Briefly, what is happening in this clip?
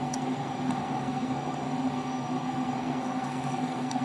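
Steady hum of running shop machinery, an even noise with a few constant tones, as the mill waits idle between cuts. A few faint clicks come and go.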